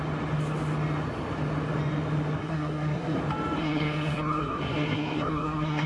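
Diesel locomotive approaching: a steady low engine hum that pulses in and out, joined from about halfway in by short, repeated high beeping tones.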